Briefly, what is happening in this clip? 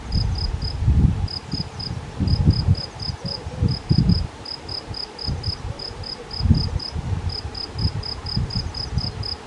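A cricket chirping steadily.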